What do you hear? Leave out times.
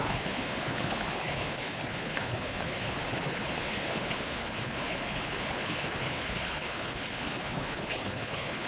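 Masala-coated fish steaks sizzling in hot oil on an iron tawa over a wood fire, with the steady rush of stream water behind.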